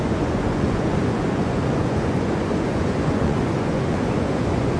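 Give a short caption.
Fast-flowing floodwater rushing across a road and breaking against a motorcycle stuck in the current: a steady, unbroken rush of water.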